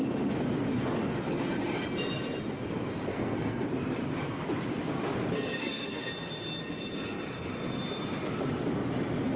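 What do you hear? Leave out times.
Double-stack intermodal well cars of a freight train rolling past, with a steady rumble and the clatter of wheels over the rail.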